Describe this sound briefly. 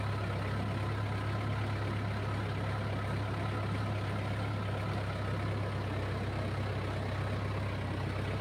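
Tractor diesel engine running steadily under load, heard close up from the driver's seat as the tractor drives through a muddy paddy field.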